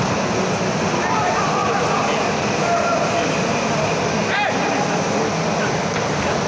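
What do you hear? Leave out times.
Steady rushing noise of an air-supported sports dome's blowers and air handling.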